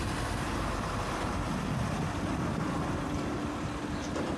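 Steady low rumble of heavy machinery running, with a steady hum from about one and a half seconds in until shortly before the end.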